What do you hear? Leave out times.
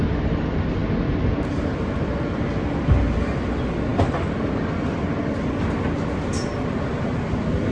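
New York City subway R160 trains running on the rails: a steady, loud rumble with wheel clatter as a train passes through a station and another pulls into an elevated platform. The sound changes abruptly a few times.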